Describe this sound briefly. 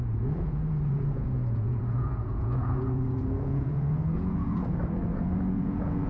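Honda Accord race car's engine heard from inside the stripped cabin, running hard around the track with road and wind noise. Its pitch falls as the car slows for corners and climbs again as it accelerates out, several times over.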